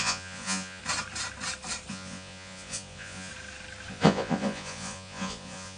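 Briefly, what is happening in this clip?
Scattered metallic clicks, taps and rattles from hands working on small toy steam engines' metal boilers and fittings.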